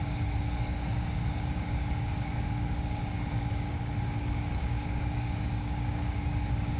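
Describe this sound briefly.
Piper PA-28 light aircraft's piston engine and propeller running, heard from inside the cockpit as a steady, unchanging drone.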